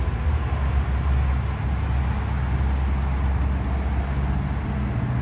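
Steady road traffic noise with a constant low engine hum.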